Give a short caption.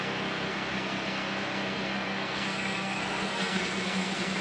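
Small gasoline engine of a Woodland Mills bandsaw mill running steadily under load as the band blade cuts a board from a log.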